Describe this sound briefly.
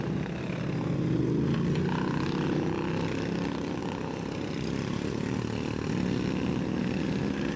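Several racing lawn mowers' small Briggs & Stratton engines running hard together, their pitches rising and falling as they rev through the turns.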